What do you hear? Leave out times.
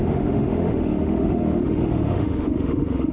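Turbocharged Yamaha YZ450F single-cylinder four-stroke dirt bike engine running under load while riding, its revs rising and falling again and again as the throttle is worked through the gears.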